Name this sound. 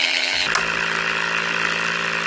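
water pump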